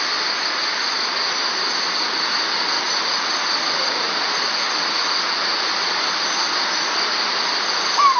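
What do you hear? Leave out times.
Steady night chorus of crickets, a high continuous trill.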